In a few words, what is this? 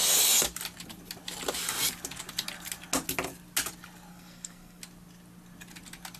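keyboard typing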